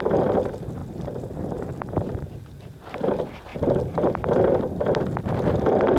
Ile percée, a piezo on a mast with wind, Zoom H6
Moëlan-sur-Mer, France